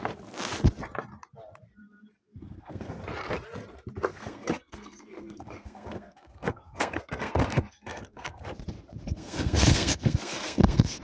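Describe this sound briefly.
Phone being handled close up.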